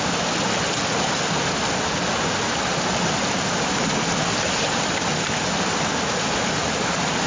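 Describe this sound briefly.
Creek water pouring over a low concrete weir and rushing through the foaming rapids below: a steady, even rush of whitewater.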